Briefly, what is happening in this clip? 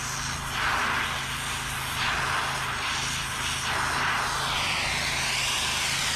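Multiplaz 3500 water-plasma torch hissing steadily while brazing a cracked cast-iron band saw casting with brass rod, over a steady low hum.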